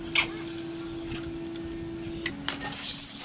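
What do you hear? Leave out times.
Metal parts or tools clinking.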